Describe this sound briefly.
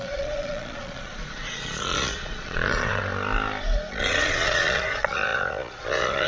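Sur-Ron electric dirt bike being ridden hard over a dirt motocross track: the electric motor's whine rises and falls with the throttle, over drivetrain and tyre noise and knocks from the bumps.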